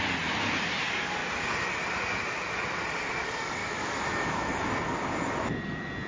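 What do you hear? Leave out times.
Virgin Trains Class 221 Voyager diesel-electric unit approaching, its underfloor diesel engines and wheels running loudly.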